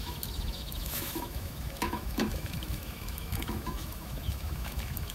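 Thin stream of water pouring from a kettle into a hollowed-out coconut, faint and pattering, with a few small clicks and taps.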